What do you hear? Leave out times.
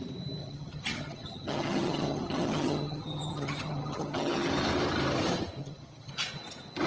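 Automatic rotary bottle-capping machine running with a steady mechanical hum and a faint high whine.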